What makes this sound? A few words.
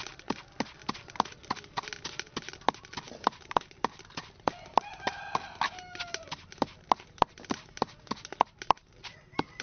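mortar and pestle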